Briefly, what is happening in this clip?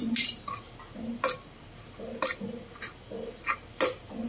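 Metal spoon and fork stirring thin peanut sauce in a stainless steel bowl.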